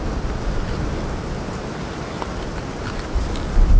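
Steady outdoor background hiss, with a low rumble building near the end.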